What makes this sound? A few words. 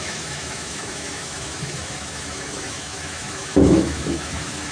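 spoon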